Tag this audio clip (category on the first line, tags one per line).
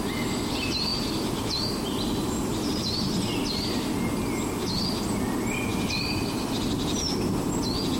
Soundscapes > Nature
modified-soundscape
sound-installation
field-recording
weather-data
raspberry-pi
artistic-intervention
phenological-recording
nature
data-to-sound
soundscape
natural-soundscape
Dendrophone
alice-holt-forest